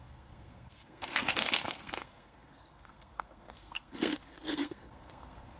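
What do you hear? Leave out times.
Crunching of crisp crackers from an open snack bag.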